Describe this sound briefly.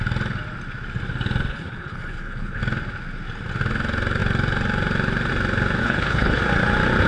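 Go-kart engine heard from on board the kart, running under load through a lap, with its pitch rising as it accelerates.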